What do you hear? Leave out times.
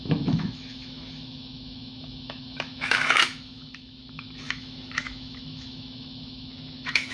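Scattered clicks, knocks and clatter of a Smith & Wesson M&P45 Shield pistol's parts being handled and fitted back together: barrel and recoil spring assembly into the slide, slide onto the frame. A steady background hum runs underneath.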